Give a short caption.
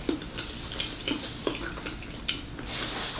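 Close-miked chewing and mouth sounds: irregular soft clicks and lip smacks of someone eating fried rice and shrimp.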